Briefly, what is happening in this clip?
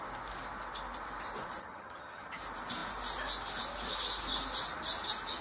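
Pet budgerigars chirping.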